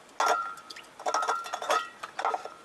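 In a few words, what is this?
soda cans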